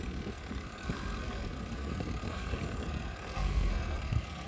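Van engine running under load while the van sits stuck in soft beach sand. It gets louder for a moment about three and a half seconds in.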